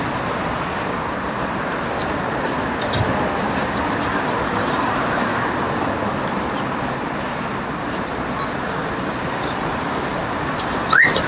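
Steady outdoor traffic and car-park noise. Near the end comes one short, sharp rising chirp, the loudest sound here.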